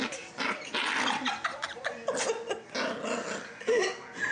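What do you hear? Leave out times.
Yorkshire terrier growling in a rapid, irregular stream of bursts with a few yips and barks mixed in, protesting at being held on its back and tickled.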